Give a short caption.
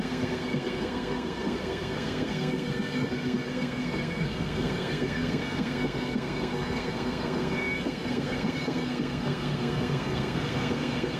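A train running steadily on the rails, its wheels clicking rapidly over rail joints, with a steady hum of several tones from its traction.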